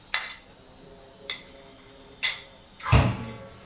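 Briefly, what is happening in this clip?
A metal spoon clinking against a plate and the kadai while cumin seeds are spooned into hot oil: about six sharp, irregular taps.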